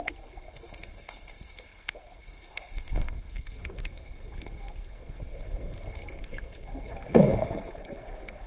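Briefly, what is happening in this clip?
Muffled underwater water noise picked up through a camera's waterproof housing: gurgling and sloshing over a low rumble.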